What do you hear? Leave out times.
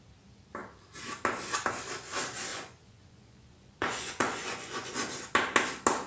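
Chalk scratching on a chalkboard as words are written: three spells of quick strokes with short pauses between them.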